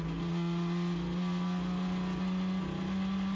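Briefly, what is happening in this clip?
Chevrolet Opala race car engine running hard at high revs.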